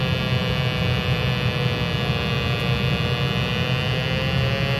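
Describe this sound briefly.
Steady hum of a high-efficiency gas water heater running.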